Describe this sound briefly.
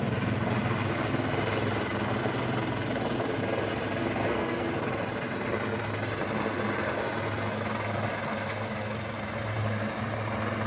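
Helicopter's rotor blades and turbine engines running steadily as it comes down and sits on a grass football pitch, heard from a distance.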